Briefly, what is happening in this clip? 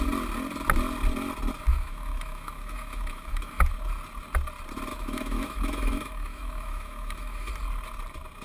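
Dirt bike engine on the throttle and off again along a rough trail, its note swelling and easing several times, with knocks and rattles from the bike over roots and ruts. A steady low rumble of wind sits under it on the bike-mounted camera's microphone.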